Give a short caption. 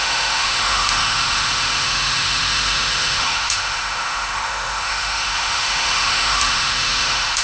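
Handheld rotary tool spinning a 3-speed RC car centrifugal clutch.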